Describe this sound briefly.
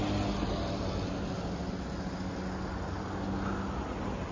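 Road traffic on a city street.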